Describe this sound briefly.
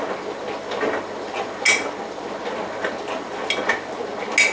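Bosch Logixx WAS32461 front-loading washing machine tumbling its load through water in the prewash, with a steady wash of sound and a run of light clicks and clinks.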